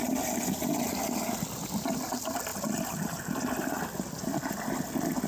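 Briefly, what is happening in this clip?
Shallow stream flowing over a bed of pebbles and small rocks, heard close up as a steady rush and gurgle of water.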